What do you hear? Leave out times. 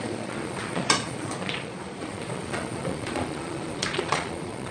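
A few light knocks and clatters.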